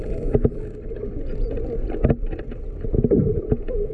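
Underwater sound near a pod of false killer whales: a stream of sharp, irregular clicks over a wavering low hum, with faint high whistles curling up and down.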